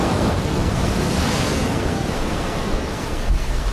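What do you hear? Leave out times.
Stormy sea waves breaking and washing in.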